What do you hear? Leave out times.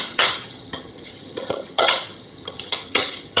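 Blended herbs being tapped and scraped out of a plastic food-chopper bowl into a mesh strainer.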